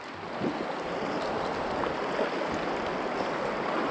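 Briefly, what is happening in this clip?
Rushing, splashing river water from rapids around a small inflatable boat, with wind buffeting the microphone.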